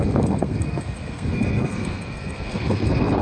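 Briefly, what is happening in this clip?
Boeing 737-300 airliner on final approach, its CFM56 turbofan engines making a steady high whine over a low, gusty rumble as it comes in to land.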